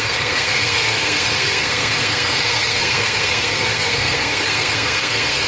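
Steady sizzling and hiss of chicken breasts cooking on an electric indoor grill, holding at an even level.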